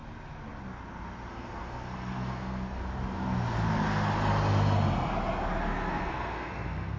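A motor vehicle passing by: engine and road noise grow louder to a peak about four and a half seconds in, then fade away.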